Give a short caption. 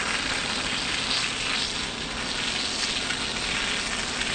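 High-pressure spray jet from a long hand-held spray lance, hissing steadily as it is aimed up into the tree crowns.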